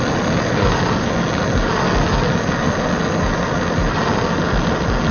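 Handheld gas torch on a portable butane canister burning steadily with a continuous hiss.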